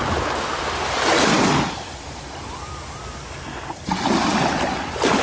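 Small Gulf waves washing up on a sandy beach, a steady hiss that swells twice, loudest about one and a half seconds in and again near the end.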